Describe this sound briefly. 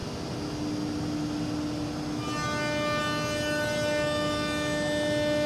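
Woodmaster WM-1325RBS CNC router's spindle milling wood panels: a loud, steady whine of several tones while the bit cuts.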